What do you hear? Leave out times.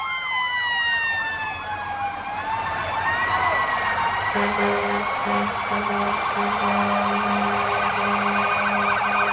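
Fire-parade emergency vehicle sirens sounding together.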